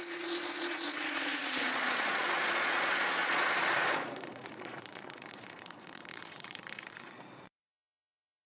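Dum-Dums color spinner, a ground-spinner firework, burning: a loud rushing hiss of sparks with a whining tone that rises quickly at first and then slowly sinks. About four seconds in it dies down to a faint fizz with small crackles, then cuts off suddenly near the end.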